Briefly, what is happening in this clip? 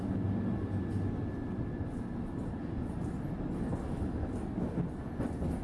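London Underground S Stock train heard from inside the carriage, running through a tunnel: a loud, steady rumble of wheels and running gear.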